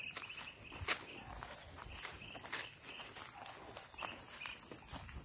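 Insects keep up a steady high-pitched drone. Scattered taps and footsteps sound under it, with one sharp click about a second in.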